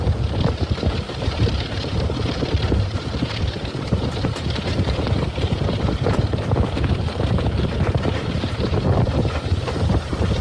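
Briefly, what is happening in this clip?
Heritage diesel locomotive hauling a moving passenger train, its engine and the wheels running on the rails heard together from an open carriage window.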